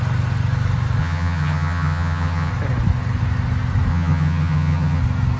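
Acura RSX's four-cylinder engine running steadily at low revs through an aftermarket Greddy exhaust as the car rolls slowly.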